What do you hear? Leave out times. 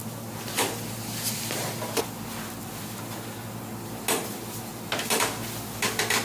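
Scattered small clicks and taps from the patient shifting on the padded chiropractic table as she is set up lying on her side.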